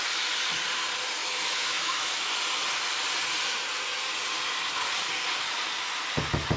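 Chicken pieces searing in hot oil with sautéed garlic, onion, ginger and tomato in a stainless steel pot, a steady sizzling hiss as they are stirred with a spatula. Near the end come four quick low knocks.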